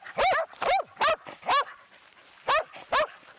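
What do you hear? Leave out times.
Bear dog baying at a bear.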